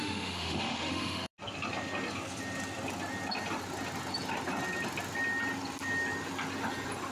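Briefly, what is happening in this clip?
Komatsu PC220 excavator's diesel engine running under work.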